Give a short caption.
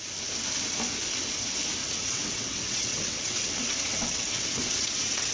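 Diced onions sizzling in hot olive oil in a stainless steel frying pan while being stirred, with faint ticks of the stirring.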